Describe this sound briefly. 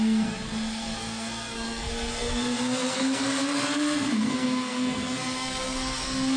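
Suzuki GSX-S1000 Katana's inline-four running through its stock exhaust, held at high revs.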